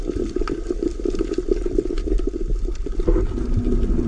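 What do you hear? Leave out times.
Underwater sound as heard through a camera's waterproof housing: a steady, muffled rush of water with scattered faint clicks.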